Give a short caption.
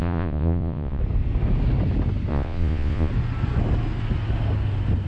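Wind rushing over the camera microphone on a moving Honda PCX 125 scooter at city speed, mixed with the road and engine noise of the ride.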